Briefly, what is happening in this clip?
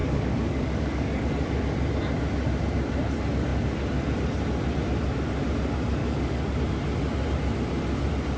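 Steady running noise inside a city bus.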